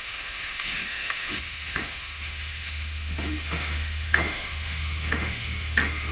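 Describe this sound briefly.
Crushed ginger and garlic sizzling in hot oil in a stainless steel pot, with a silicone spatula scraping and clicking irregularly against the pot as it is stirred.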